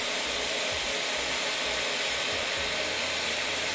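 Hobbyist hot-air plastic welding gun running steadily: an even hiss of hot air blowing through its speed-welding tip as HDPE welding rod is fed into the seam.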